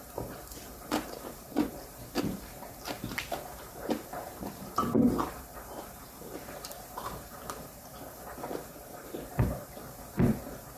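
Close-up eating sounds: chewing crunchy green papaya salad, with scattered crisp clicks and crunches a second or so apart and one louder sound near the middle.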